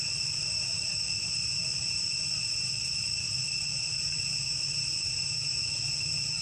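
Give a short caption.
Insects droning: a continuous high-pitched whine that holds one steady pitch, over a low steady hum.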